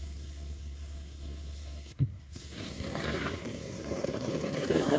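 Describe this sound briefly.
Aerosol can of expanding urethane foam being sprayed into a gap.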